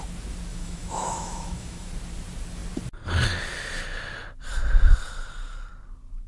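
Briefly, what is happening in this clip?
A man snoring in deep sleep.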